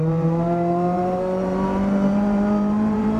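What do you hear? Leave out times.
Renault Clio Cup race car engine heard from inside the cabin, under racing load.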